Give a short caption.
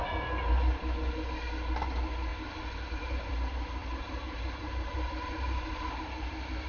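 MAX light rail train running along the track: a steady low rumble with a whine whose pitch drifts slightly.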